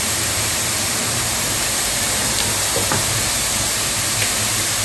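Diced onions sizzling gently in oil in a frying pan, a steady hiss with a few faint ticks.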